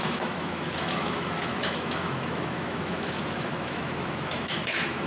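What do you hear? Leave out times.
Foil card-pack wrappers crinkling as a pack of 2012 Bowman baseball cards is taken from the box and opened.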